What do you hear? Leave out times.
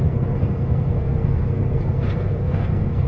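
Volvo B7R bus under way, heard from inside.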